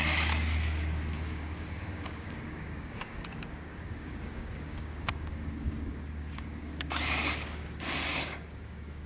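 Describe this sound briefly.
Toy remote-control 4x4 monster truck driving over sand: its small electric drive motor whirs in spurts as it is throttled, with the tyres scrabbling on the sandy ground, over a steady low hum.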